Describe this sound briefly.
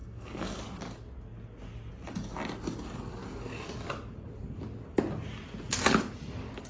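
Scissors cutting the packing tape on a large cardboard shipping carton and the carton's top flaps being pulled open.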